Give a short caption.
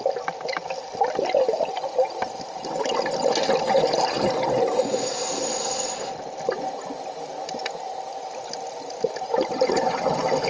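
Scuba diver's regulator breathing underwater.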